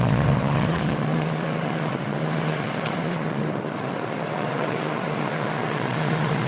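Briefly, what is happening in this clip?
Boat engine running with a steady low drone, some light wind noise on top.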